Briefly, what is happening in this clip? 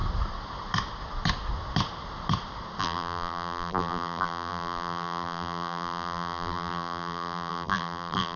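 Hand hammer striking rock, breaking out mineralised quartz from a seam.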